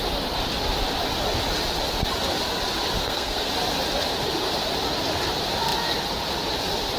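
Steady rushing, splashing water noise from swimmers churning through an outdoor pool, with one sharp knock about two seconds in.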